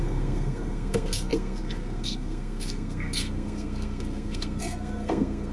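Mitsubishi Lancer engine idling steadily, just restarted after sitting unused for over a year, with several sharp clicks over the hum, the loudest two a little over half a second in.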